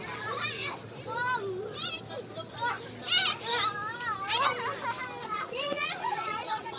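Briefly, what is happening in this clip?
Young children shouting and squealing at play, their high-pitched voices overlapping throughout.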